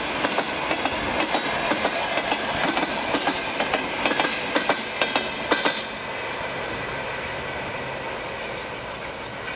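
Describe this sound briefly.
Passenger train coaches rolling past, their wheels clicking again and again over the rail joints.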